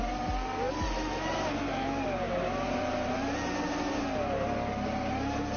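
FPV quadcopter's brushless motors and propellers whining in flight, the pitch drifting up and down as the throttle changes.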